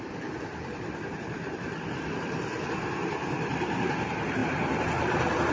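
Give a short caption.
A convoy of heavy military trucks driving past one after another, engines running and tyres on the road.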